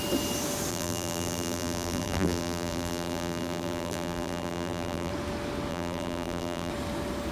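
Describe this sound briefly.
Electric commuter train standing at the platform with a steady electrical hum.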